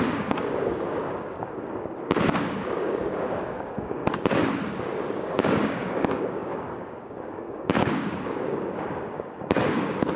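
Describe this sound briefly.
'Let's Fetz' compound firework battery (146 shots, nearly 2 kg of net explosive) firing through.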